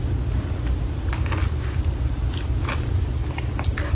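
A person quietly chewing a cherry cola Oreo whose filling holds popping candy, with faint, scattered crunches and crackles from about a second in.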